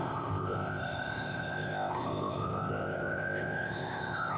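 Sirens of an ambulance convoy wailing, several slow rising and falling tones overlapping one another, over a steady rumble of street traffic.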